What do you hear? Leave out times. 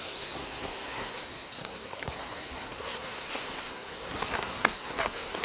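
Footsteps of hikers on a slippery forest trail through dense undergrowth.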